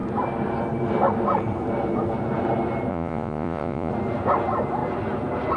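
A dog yipping and barking in short, scattered bursts over a steady engine drone.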